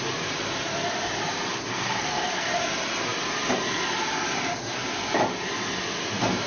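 Steady machinery hiss and whir with a faint hum, broken by a few light knocks, the loudest about five and a half seconds in.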